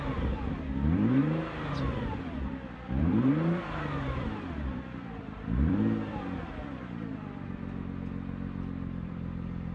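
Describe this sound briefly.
Nissan GT-R's 3.8-litre twin-turbo V6 exhaust idling steadily.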